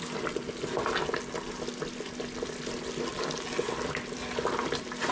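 Sugar syrup at a rolling boil in a stainless steel pot, bubbles crackling and popping while a silicone spatula stirs and scrapes the pot, over a faint steady hum.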